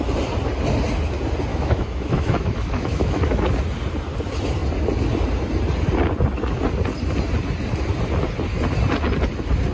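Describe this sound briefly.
Freight train of autorack cars rolling past at about 30 mph: a steady rumble of steel wheels on rail, with faint scattered clicks.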